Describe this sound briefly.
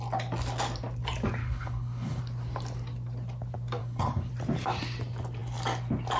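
Mouth noises of sipping a drink through a straw from a bottle, with scattered sharp clicks and knocks from handling the straws and the cardboard, over a steady low hum.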